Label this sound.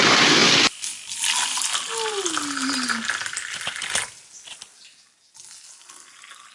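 plastic bag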